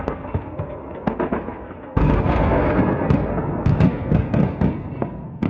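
Aerial firework shells bursting: a string of sharp separate bangs at first. A little over one and a half seconds in, a much louder, dense volley of overlapping bursts begins and runs to near the end.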